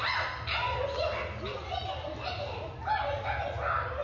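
High-pitched voices yelling and squealing in a large hall, over a steady low rumble.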